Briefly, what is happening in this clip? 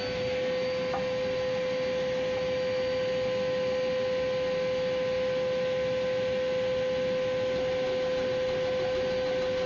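Metabo BAS 318 bandsaw starting up, its whine rising quickly and settling into a steady running tone.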